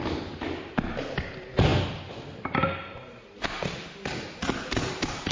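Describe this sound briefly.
Hands slapping, folding and pressing a sheet of varkey dough on a worktable, irregular taps and soft thuds, with people talking in the background.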